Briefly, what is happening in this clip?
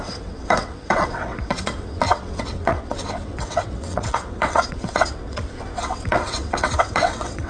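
Metal utensil stirring dry fish-fry batter mix in a glass dish, scraping and clinking against the glass.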